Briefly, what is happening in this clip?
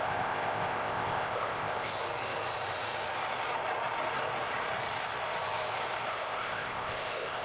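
Circular saw blade ripping a thick hardwood slab lengthwise, a steady, loud cutting noise.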